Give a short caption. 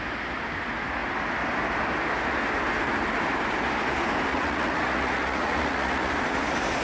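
Steady city road traffic noise, swelling and easing now and then as cars pass.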